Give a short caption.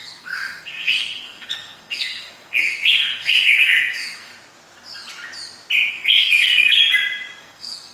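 Red-whiskered bulbul singing.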